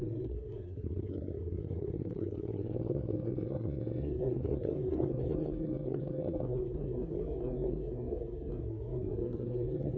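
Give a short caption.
Honda NC700's parallel-twin engine running at a steady pace on a rough off-road track, with scattered clicks and clatter over the engine.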